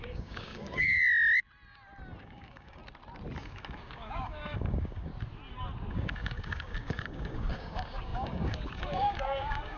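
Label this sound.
whistle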